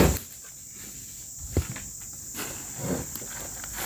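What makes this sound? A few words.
woodworking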